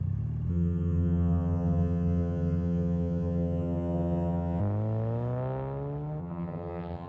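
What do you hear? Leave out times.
Car engines revving and accelerating hard along a street. Engine pitch climbs in long pulls, drops at a gear change and climbs again.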